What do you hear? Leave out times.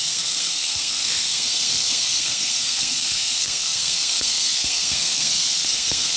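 Steady outdoor hiss with no distinct events.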